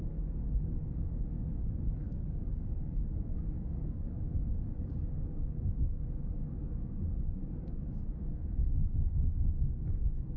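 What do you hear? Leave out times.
Car driving through a road tunnel, heard from inside the cabin.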